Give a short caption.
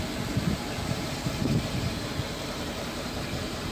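A loaded rail train of flat wagons carrying long rails rolls slowly past.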